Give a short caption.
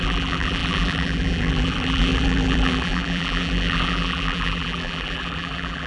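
Yamaha Grizzly 700 ATV on snow tracks, its single-cylinder four-stroke engine running under fairly steady throttle.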